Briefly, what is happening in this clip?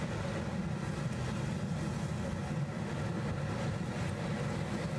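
Sea waves washing over and around the rocks of a rocky shore: a steady low rumble of surf with no distinct breaks.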